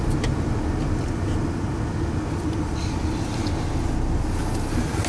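Steady low rumble of a car in motion, engine and road noise heard from inside the cabin, with a few faint clicks.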